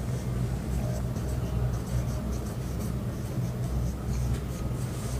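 Marker pen writing on a whiteboard: faint, irregular strokes as a word is written out, over a low steady hum.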